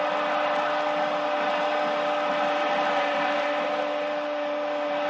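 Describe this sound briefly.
A football commentator's long goal cry, one 'goooool' held at a single high, steady pitch the whole time, over a stadium crowd's roar.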